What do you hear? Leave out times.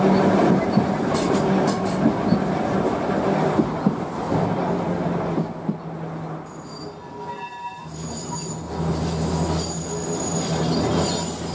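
Vintage 1904 electric tramcar running on its rails, with a steady hum and rattle.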